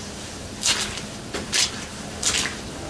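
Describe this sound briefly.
Footsteps on water-soaked carpet.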